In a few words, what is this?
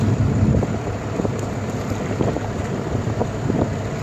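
wind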